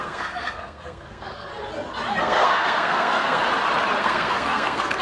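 Sitcom studio audience laughing: the laughter dips about a second in, then swells and holds steady.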